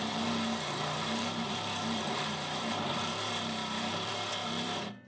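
Reciprocating saw (Sawzall) cutting through a welded stitch weld on a skid-plate bracket, running steadily and then stopping about five seconds in.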